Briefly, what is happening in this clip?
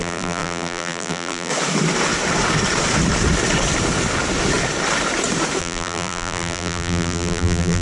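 Wind buffeting the microphone while skiing downhill, mixed with the hiss of skis sliding on snow.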